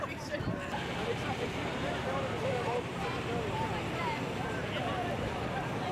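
Crowd of people talking at once, many voices overlapping, over a steady low background rumble.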